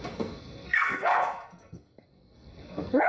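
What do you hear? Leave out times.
Dog barking at shadows on a wall.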